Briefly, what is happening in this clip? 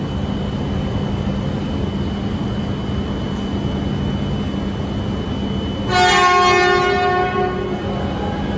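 Steady low hum under a faint high steady tone.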